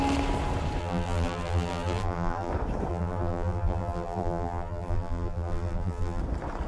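Wind buffeting the microphone of an action camera mounted on the outside of a Volkswagen Vanagon as it drives over a snowy dirt track, over a steady low rumble of the van and its tyres. The high hiss drops away about two seconds in.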